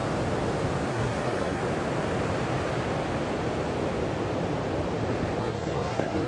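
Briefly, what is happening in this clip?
Pacific Ocean surf breaking in successive waves: a steady wash of crashing water.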